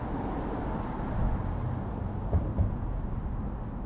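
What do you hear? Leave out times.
City street traffic: motor vehicles passing one after another over a steady road rumble.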